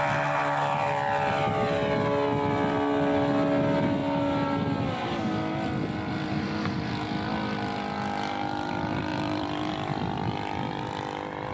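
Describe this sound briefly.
Large model Piper Cub's engine and propeller flying past.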